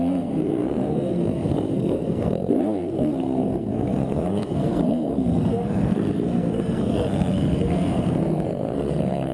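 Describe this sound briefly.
Onboard sound of a 250cc four-stroke motocross bike engine racing on a dirt track.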